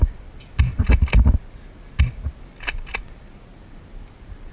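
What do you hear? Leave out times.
Scattered sharp clicks and knocks of movement: footsteps in grass and gear shifting against the body-worn camera as the player carries an airsoft shotgun.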